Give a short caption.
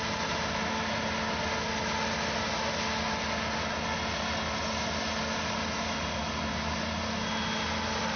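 Combine harvester and tractor working in a wheat field: a steady drone of diesel engines and threshing machinery with a few held tones.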